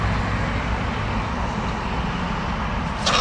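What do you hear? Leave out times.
Steady rumble of distant road traffic.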